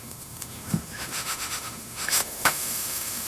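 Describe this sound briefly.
Pancake batter sizzling in hot fat in a nonstick frying pan, a steady crackling hiss.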